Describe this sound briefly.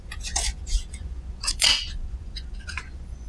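Small clicks and rustles as a cube LED video light and its magnetic accessories and gels are handled.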